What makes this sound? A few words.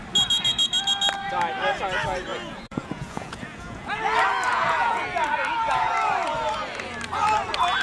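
referee whistle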